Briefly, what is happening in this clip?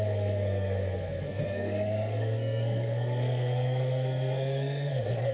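2018 Kawasaki Z1000SX's inline-four engine running under way, heard on board, its pitch rising and falling with the throttle.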